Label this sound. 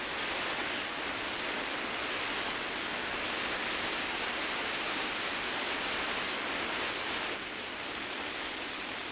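noise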